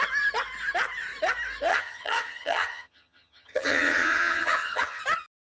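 Laughter: a quick run of about eight short laughs, each falling in pitch, then after a brief pause a longer held laugh that cuts off suddenly near the end.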